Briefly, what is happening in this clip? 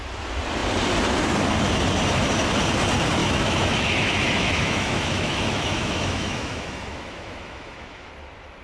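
Shinkansen bullet train passing through a station at high speed without stopping.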